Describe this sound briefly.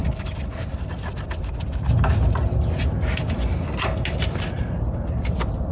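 Socket wrench and extension clinking on metal while the AC belt idler pulley's tensioner bolt is backed off: a few sharp, irregularly spaced clicks over a low steady rumble.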